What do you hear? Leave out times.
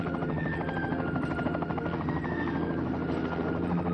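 Mi-1 helicopter flying: its piston engine and rotor run steadily with a rapid, even pulsing throughout.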